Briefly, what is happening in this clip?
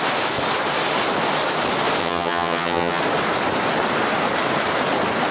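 Wind buffeting the microphone and water rushing past the hull of a small motorboat running at speed.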